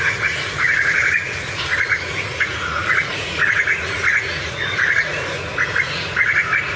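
Recorded call of a female Asian koel: a high-pitched bubbling kik-kik-kik given in short runs of rapid notes, about once a second.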